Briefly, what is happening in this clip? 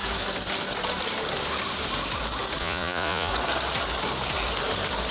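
Outdoor shower running: a steady hiss of water spraying from a post-mounted shower head and splashing onto the people standing under it and the ground.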